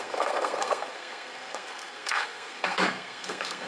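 Light clicking and knocking of small hand tools, a precision screwdriver bit set, being picked out and handled. There are two sharper clicks about two and three seconds in, and a few fainter ones after.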